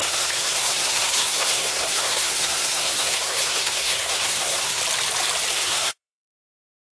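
Water splashing down an ice-crusted vertical fake-rock garden waterfall, a steady rush of falling water that cuts off suddenly near the end.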